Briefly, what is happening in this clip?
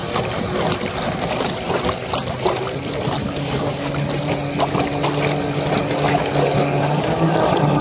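Small motor of a radio-controlled jet ski running with a steady hum over rushing, splashing water and wind.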